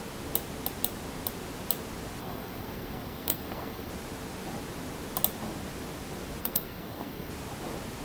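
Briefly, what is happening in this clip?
Clicks of a computer's mouse or trackpad as pen strokes are drawn: about a dozen short, sharp clicks at uneven intervals, some in quick pairs, over faint room hiss.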